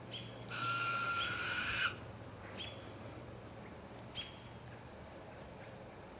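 A young barred owl gives one raspy, hissing screech about a second and a half long, the begging call of a fledgling. The screech rises sharply in pitch at its end and trails off into a thin high whistle. A few faint short chirps come before and after it.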